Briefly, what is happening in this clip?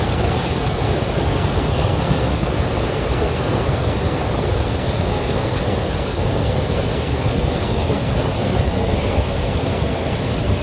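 Waterfall pouring into a pool: a steady rush of falling water.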